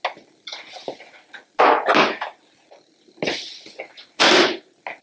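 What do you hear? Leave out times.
Household handling noises.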